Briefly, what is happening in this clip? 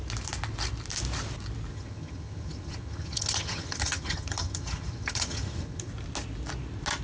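Green jelly slime being pressed, kneaded and poked by hand on a countertop, giving irregular sticky pops and crackles, a few sharp and some in quick clusters.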